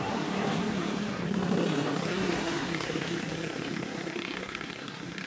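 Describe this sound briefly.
An engine passing by.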